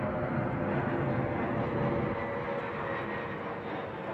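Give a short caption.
Jet airliner flying overhead: a steady rush of engine noise with a thin whine that slowly falls in pitch as it passes.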